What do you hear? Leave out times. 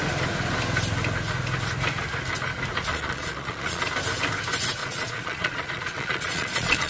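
Coil-winding jig spinning as wire is wound into a motor coil: a rattling whir with many small clicks.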